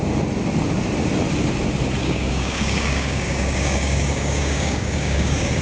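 Hong Kong double-decker tram running on its rails as it goes round a curve: a steady low rumble with a thin, high, wavering squeal held over it.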